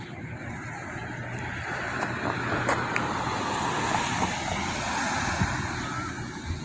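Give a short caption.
Street traffic.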